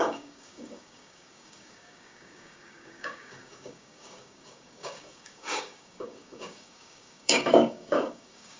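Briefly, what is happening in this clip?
Hand-pushed carving chisel paring hard keyaki (zelkova) wood in a finishing pass.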